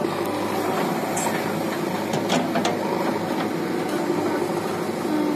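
Diesel engines of a Mahindra Arjun 555 tractor (four-cylinder) and a JCB 3DX backhoe loader running steadily, with a few short clanks about one and a half to two and a half seconds in.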